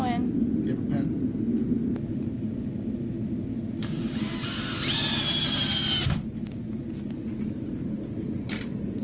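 DeWalt cordless drill/driver driving a screw through a bracket into the wall. Its motor runs for about two seconds with a whine that rises and then holds, then stops abruptly with a sharp knock.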